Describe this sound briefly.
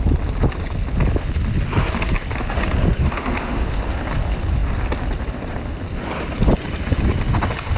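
Wind rushing over the microphone of a camera moving at mountain-bike speed, mixed with tyres rolling on a dirt trail and a few sharp knocks from bumps.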